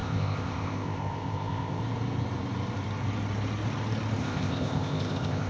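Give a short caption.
Engine of a moving vehicle running steadily through busy street traffic.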